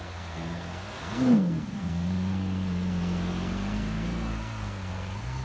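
Lamborghini Aventador's V12 engine idling, with one quick rev blip that rises and falls in pitch a little under one and a half seconds in, then running steadily at idle.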